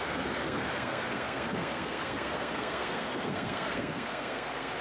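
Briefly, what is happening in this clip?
Boat engine running steadily under way, with the rush of water along the hull; the engine note shifts a couple of times.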